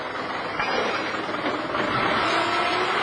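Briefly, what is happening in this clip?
A machine's motor running.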